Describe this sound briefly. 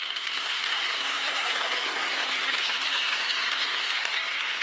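OO gauge model train running on track.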